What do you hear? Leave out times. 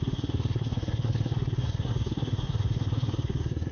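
Enduro motorcycle engine running steadily.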